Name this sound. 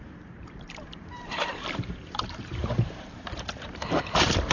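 fish landing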